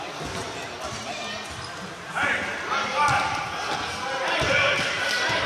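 Echoing gym with several spectators and players calling out and talking over one another, the voices growing louder about halfway through. A basketball thuds on the hardwood floor a few times.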